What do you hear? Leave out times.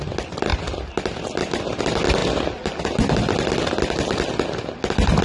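Fireworks display: a dense, rapid string of cracks and pops from shells bursting overhead, with a few deeper booms among them.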